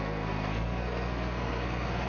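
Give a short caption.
Narrowboat's inboard diesel engine running under way. Its note steps to a new speed several times as the throttle is changed.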